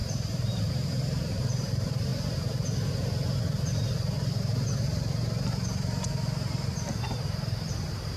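Outdoor forest ambience: a steady low rumble under a steady high drone and a short high chirp repeated about once a second.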